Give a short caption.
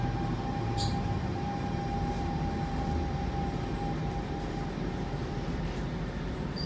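Siemens C651 metro train running, heard from inside the carriage: steady wheel and track rumble under the whine of its GTO-VVVF traction inverter and motors.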